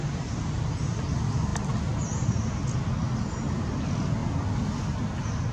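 Steady low rumble of background noise, with a faint click about one and a half seconds in.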